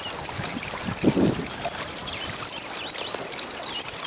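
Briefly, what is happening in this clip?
Trout stream water running and trickling.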